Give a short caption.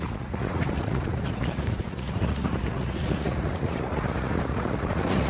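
Wind rushing over the microphone of a camera worn by a skier going downhill, mixed with the hiss and scrape of skis on snow.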